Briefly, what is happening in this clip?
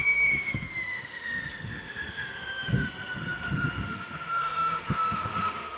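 Jet aircraft engine whining.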